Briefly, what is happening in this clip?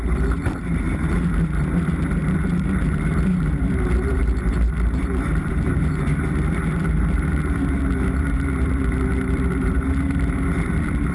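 Polaris snowmobile engine running hard at close range, its pitch rising and falling with the throttle as the sled climbs through snow.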